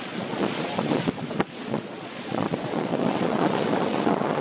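Wind buffeting the microphone on the deck of a moving cruise boat, over the rush of water past the boat.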